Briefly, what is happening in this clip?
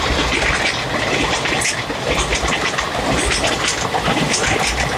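Passenger coaches of an express train running past at speed, wheels rattling and clicking irregularly over rail joints and points above a steady rolling rumble.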